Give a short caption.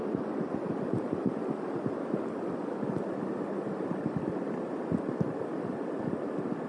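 Steady rain falling on the eagle nest and tree around the nest-cam microphone.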